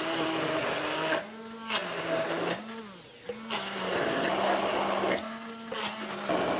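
Braun hand blender running in a tall plastic beaker, its blade chopping sautéed shallots, ginger and garlic into a paste. The motor hum wavers and dips a few times in the middle as the blade bites into the chunks, with a dense chopping noise over it.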